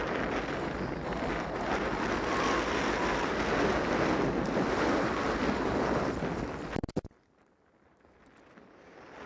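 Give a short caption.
Wind rushing over an action camera's microphone as a skier descends through powder snow.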